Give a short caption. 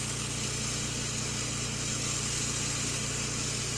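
Norton Clipper CS451 floor saw cutting asphalt with an Extreme Asphalt diamond blade. Its Honda GX390 single-cylinder petrol engine runs at a steady pitch under the blade's steady grinding hiss.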